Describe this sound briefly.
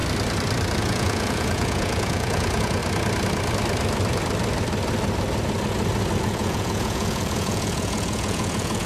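Vintage tractor engine running steadily as it pulls a mounted plough through stubble.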